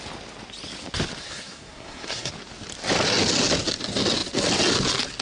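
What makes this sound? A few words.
crunching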